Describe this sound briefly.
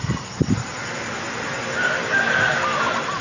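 Chickens clucking in the background.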